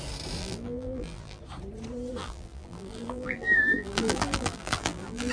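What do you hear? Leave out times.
Domestic pigeons cooing over and over, one phrase after another.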